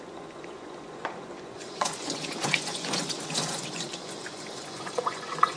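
Kitchen tap turned on about one and a half seconds in, water running into a stainless steel sink and splashing over hands rinsing a squid tube, with small spatters and drips; quiet throughout.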